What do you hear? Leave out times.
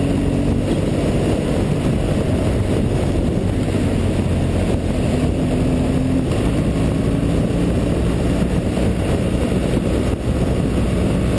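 BMW motorcycle engine running at road speed, heard from the rider's seat with steady wind rumble on the microphone. The engine note rises and falls a few times with throttle and gear changes.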